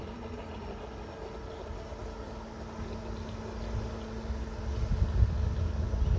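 Motors of radio-controlled model boats running on a pond, a steady hum. A low, gusty rumble of wind on the microphone grows louder in the second half.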